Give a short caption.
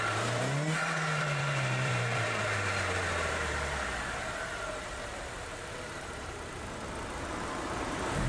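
Zotye T600's 1.5-litre turbocharged four-cylinder engine idling and being blipped several times, each rev rising quickly and sinking back to idle more slowly.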